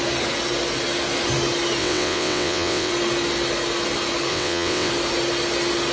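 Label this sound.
motor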